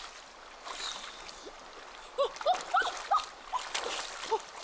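River water splashing and churning as a person wades through it. About halfway in comes a quick run of loud, hollow plops, a few each second.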